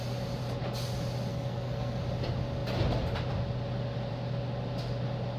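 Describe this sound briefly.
Inside a JR East 205 series electric train.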